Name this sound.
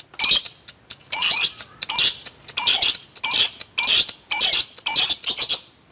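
lovebird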